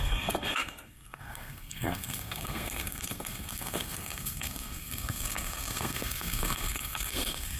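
Dry grass burning, with irregular sharp crackles and pops; one louder pop comes a little under a second in.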